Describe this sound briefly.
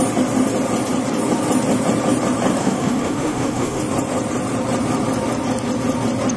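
Horizontal boring mill boring out a weld-repaired steel bore: the spinning boring bar cutting through weld buildup with a steady machining noise that pulses rhythmically, harder in two stretches, as the cutter meets the uneven weld.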